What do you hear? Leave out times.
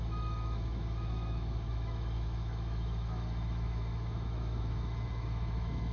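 Liebherr LTM 1220/1 all-terrain crane's diesel engine running steadily under hydraulic load as the fully extended boom is worked.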